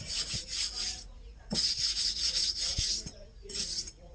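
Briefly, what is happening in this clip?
Knife blade being rubbed quickly back and forth on a round sharpening stone (a rebolo, an old grinding wheel laid flat), giving a gritty scraping. It comes in four runs of rapid strokes with short pauses between.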